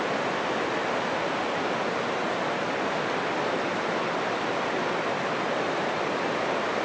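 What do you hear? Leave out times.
River rushing over rocks in a gorge below, a steady rush of flowing water.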